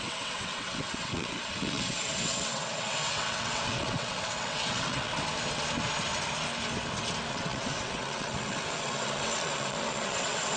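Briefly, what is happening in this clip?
New Holland 2025 self-propelled forage harvester with its own silage hopper running steadily while harvesting grass silage, growing louder as it drives closer.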